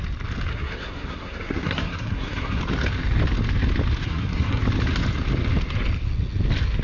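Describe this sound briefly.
Downhill mountain bike running fast down a dirt trail: wind rumbling over the camera microphone together with tyre and trail noise, and the bike knocking and rattling over bumps now and then.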